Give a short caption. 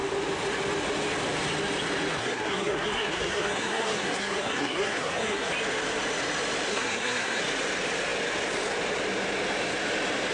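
EP08 electric locomotive departing with a passenger train and passing close at low speed.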